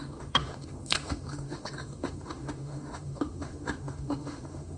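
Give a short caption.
Close-up chewing of marshmallows.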